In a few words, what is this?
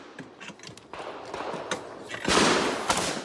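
gunfire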